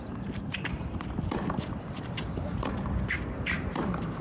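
Tennis rally on a hard court: several sharp pops of racquets striking the ball and the ball bouncing, roughly a second apart, with sneakers shuffling and scuffing on the court surface between shots.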